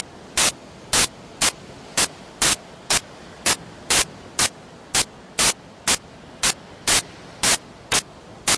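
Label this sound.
static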